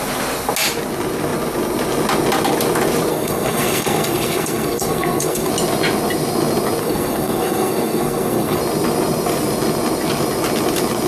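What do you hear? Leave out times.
Portable butane cassette stove being lit.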